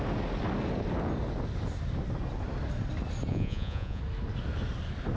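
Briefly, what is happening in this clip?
Wind rushing over the microphone of a camera carried on a moving bicycle: a steady low rumble that does not let up.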